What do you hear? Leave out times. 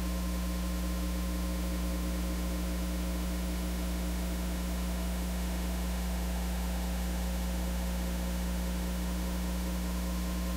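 Steady electrical mains hum, a set of even, unchanging tones over a faint hiss, with no other sound: the microphone was left switched off, so the hammering is not picked up.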